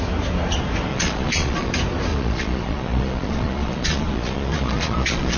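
Several sharp clicks from handling a pressure washer's plastic trigger spray gun and lance, over a steady low hum.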